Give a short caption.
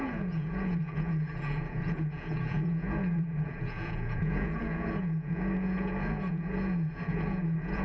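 Can-Am off-road vehicle's engine under hard driving on a rough sand track, its pitch rising and falling again and again as the throttle is opened and eased, with scattered knocks from the bumps.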